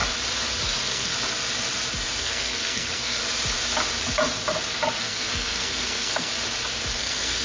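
Chicken, vegetables and pineapple sizzling steadily in a frying pan as they are stirred and turned, with a few light clicks of the spatula and tongs against the pan around the middle and again near the end.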